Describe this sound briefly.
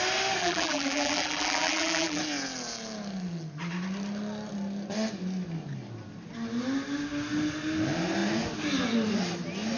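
A competition car's engine revving hard through a slalom run, its pitch climbing and dropping again and again as the driver accelerates, lifts and shifts between the cones. Tyres squeal at times.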